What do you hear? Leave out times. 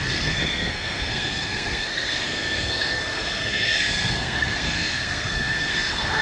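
Mitsubishi F-2 fighter's single F110 turbofan engine running at low taxi power.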